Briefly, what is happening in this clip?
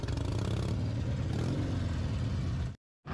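Several motorcycle engines running and revving as the bikes ride slowly past, over a steady low rumble.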